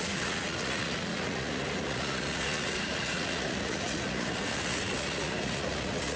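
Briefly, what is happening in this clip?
Double-stack intermodal container train passing close by: a loud, steady rumble and clatter of the cars' wheels on the rails that goes on without a break.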